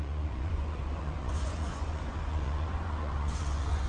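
Large motor yacht's machinery running with a steady low drone while the yacht docks stern-to, with a short hiss twice.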